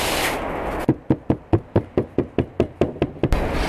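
A quick, even run of about a dozen sharp knocks, about five a second, made by kitchen work on a hard surface.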